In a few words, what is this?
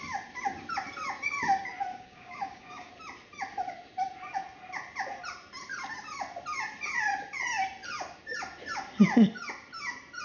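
puppy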